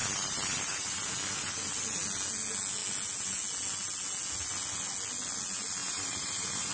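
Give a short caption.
Electric tattoo machine buzzing steadily as it inks skin, under a loud, even hiss.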